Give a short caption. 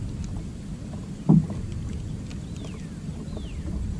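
Low, uneven rumble from a fishing kayak moving on open water. A few knocks on the kayak cut through it.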